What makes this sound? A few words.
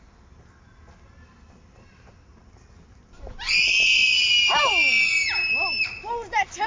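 scream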